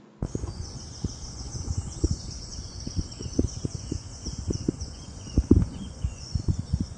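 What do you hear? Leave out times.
Woodland birds singing faintly, many high-pitched songs overlapping, over irregular low thumps and rumbles on the microphone.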